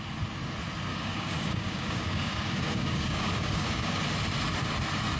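John Deere 7530 tractor running steadily as it pulls a Massey Ferguson 2270 large square baler at work, a low continuous rumble with irregular low thumps, partly wind buffeting the microphone.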